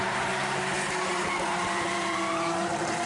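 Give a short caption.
Rear-wheel-drive BMW saloons drifting: engines revving up and down through gear changes, with long tyre squeals as the rear tyres spin and slide sideways.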